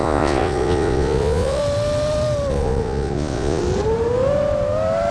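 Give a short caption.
DJI FPV drone's motors whining, the pitch rising and falling with the throttle.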